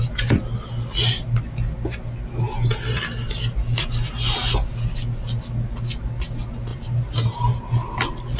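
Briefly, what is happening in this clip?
2019 Topps Archives baseball cards being flipped through one by one, the cardboard sliding and rubbing against the stack in quick soft scrapes and clicks.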